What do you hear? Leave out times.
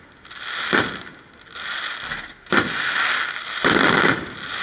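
Fireworks display.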